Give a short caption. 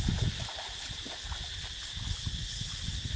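Outdoor ambience by a shallow jungle stream: water running, a steady high insect drone, and an irregular low rumble on the microphone.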